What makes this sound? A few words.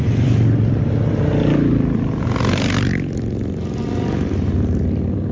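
motorcycle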